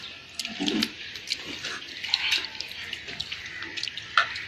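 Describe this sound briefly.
Dry, charred pumpkin leaves crackling and rustling in small irregular clicks as fingers tear open a coal-roasted leaf parcel on a plate.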